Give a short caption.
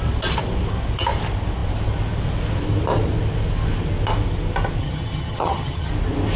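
A metal spatula scraping and knocking against a wok as squid and garlic chives are stir-fried, giving about eight sharp, irregular clinks over a steady frying sizzle and low hum.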